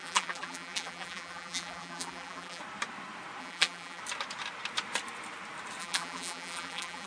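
Scattered light clicks and metallic taps from a hand screwdriver driving a screw into a plastic steering column cover, over a steady background hiss.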